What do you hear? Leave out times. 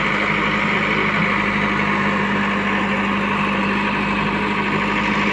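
JCB 3DX backhoe loader's diesel engine running under load as the backhoe digs and dumps soil, a steady loud drone.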